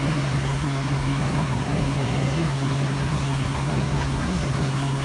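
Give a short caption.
Helicopter in flight, heard from inside the cabin: a steady engine and rotor drone with a strong low hum that does not change.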